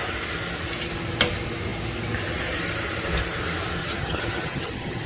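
Kitchen tap running steadily into a stainless steel sink, with a few light clicks about a second in, half a second later, and again near the end.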